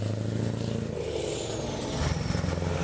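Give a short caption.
Scania 143 420's 14-litre V8 diesel running on an open exhaust pipe, loud and deep as the truck pulls away and accelerates, its note rising and falling with the gear changes.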